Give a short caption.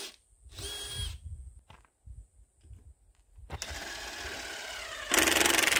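DeWalt cordless drill driving into a timber gate post in several trigger pulls.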